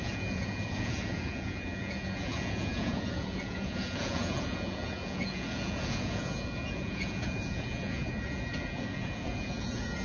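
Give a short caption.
Union Pacific intermodal freight train rolling past, its double-stack container cars making a steady, loud noise of wheels on rails, with thin high-pitched tones coming and going over it.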